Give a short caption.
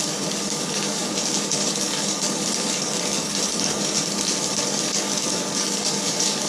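Pan heating on an electric hob: a steady hiss with a low hum and a few faint, constant whines, unchanging throughout.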